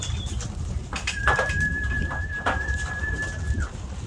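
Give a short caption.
Racing pigeons at the loft's landing board, cooing with a few wing flaps.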